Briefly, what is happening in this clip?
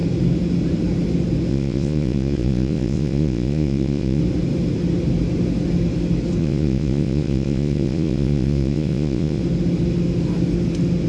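Steady drone inside a jet airliner's cabin during descent: turbofan engine and airflow noise through the fuselage, with a few steady low hum tones.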